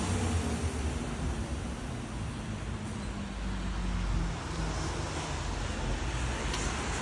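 Road traffic running steadily, with engine and tyre noise from passing vehicles and a deep rumble throughout.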